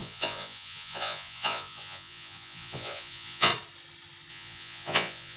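A metal spatula scraping and knocking against a metal wok while stir-frying scrambled egg and dried anchovies, over a steady sizzle. The strokes come in a handful of sharp scrapes, the loudest about three and a half seconds in.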